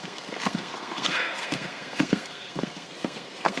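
Footsteps of several people walking on a dirt path: a run of irregular hard steps.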